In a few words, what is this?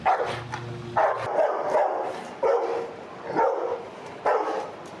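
dog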